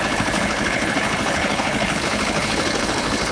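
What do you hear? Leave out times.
Pasquali 996E tractor's engine running steadily while the tractor drives along a paved road.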